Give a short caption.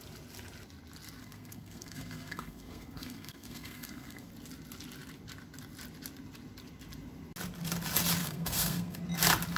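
Wet squishing and smacking of raw pork pieces being mixed with a soy-sauce marinade in a glass bowl.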